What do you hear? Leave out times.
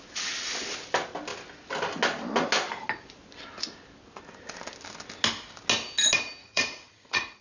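Hand hammer striking red-hot 4140 tool steel on an anvil, forging a nail header: two runs of quick blows, each ringing briefly. Softer scraping sounds of handling fall between the runs.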